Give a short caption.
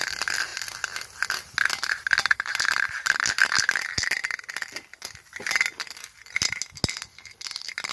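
Aerosol spray-paint can hissing as paint is sprayed, in a few strokes with short pauses.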